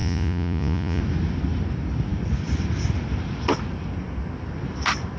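Low, uneven rumble of outdoor background noise, with two sharp clicks a little under a second and a half apart near the end.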